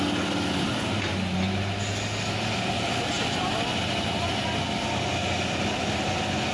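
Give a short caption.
Diesel dually pickup truck engine running steadily, with a low drone, while hitched to a trailer in deep mud.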